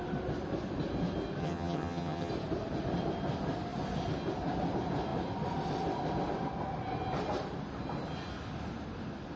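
Kawasaki–Kinki Sharyo C151 metro train pulling away from the station: wheels rolling and clattering on the track, with a rising whine that stops about seven seconds in. The noise eases a little toward the end as the train moves off.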